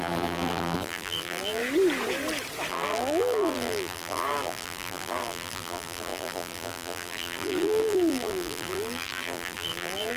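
A flock of ducks on the water calling: many overlapping calls, each rising and then falling in pitch, in scattered clusters, loudest about three and a half and eight seconds in.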